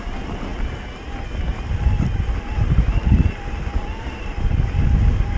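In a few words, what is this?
wind noise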